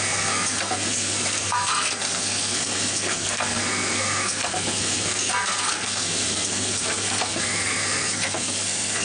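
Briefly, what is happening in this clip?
Semi-automatic hinge assembly machine running: a steady hum from the vibratory bowl feeder under a constant metallic clatter of hinge parts.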